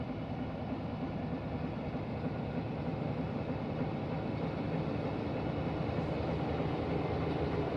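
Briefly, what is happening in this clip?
Diesel engine of an LDE1250 (class 040-DF) diesel-electric shunting locomotive running under power as the locomotive moves along the tracks.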